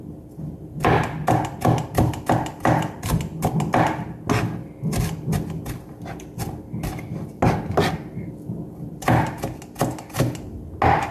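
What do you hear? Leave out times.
Kitchen knife chopping onion on a plastic cutting board: quick runs of knocks of the blade striking the board.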